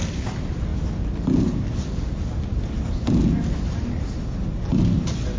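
Lacrosse wall ball: a lacrosse ball thrown hard against a cinder-block wall and caught in the stick, giving four sharp thuds about every second and a half, each echoing in a large hall, with fainter knocks between.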